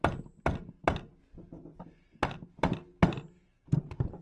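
Soft hammer tapping on the crankcase of a 1972 Polaris Colt 250cc single-cylinder engine: about eight gentle taps in small groups, a couple with a faint metallic ring. The taps are breaking the case-sealer seal so the glued case halves can be split.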